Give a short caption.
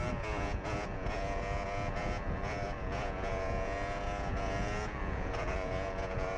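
110cc pit bike's single-cylinder four-stroke engine running hard, its pitch rising and falling repeatedly as the throttle is worked, with heavy wind rumble on the helmet microphone.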